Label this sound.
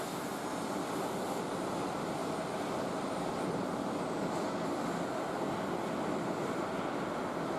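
hydraulic breaker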